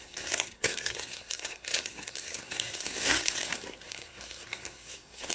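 Plastic packaging crinkling and rustling in irregular bursts as clothing is handled, loudest about three seconds in.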